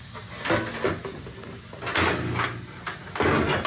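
Sheet-metal cover of a walk-in cooler's evaporator being handled and swung aside, giving a few short metal rattles and knocks, the loudest about three and a half seconds in.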